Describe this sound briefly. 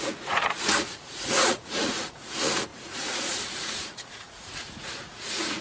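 A large fabric drawstring bag being tugged and dragged out of a sailboat's cockpit locker: irregular rustling and scraping of cloth against the locker walls, with dull knocks as it shifts.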